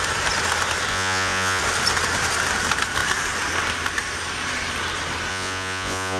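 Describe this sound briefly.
HO-scale model passenger train running close by.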